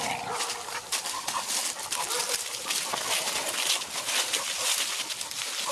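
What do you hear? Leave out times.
Puppies wrestling on dry leaves: steady rustling, crunching and scuffling of leaves under paws and bodies.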